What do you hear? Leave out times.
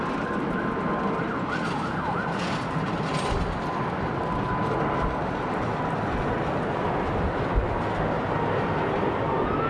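Emergency vehicle siren, first a fast-repeating yelp.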